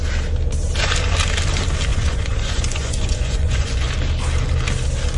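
Paper sandwich wrapper crinkling as it is handled, growing louder about half a second in, while a person chews food close to the microphone. A steady low hum runs underneath.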